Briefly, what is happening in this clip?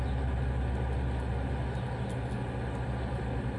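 Steady low background hum with a faint hiss, unchanging throughout.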